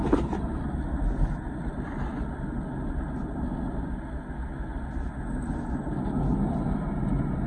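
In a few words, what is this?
car interior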